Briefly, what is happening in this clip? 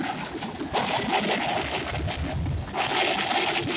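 Freight train of covered hopper and tank cars rolling past close by: steel wheels clattering over the rail joints.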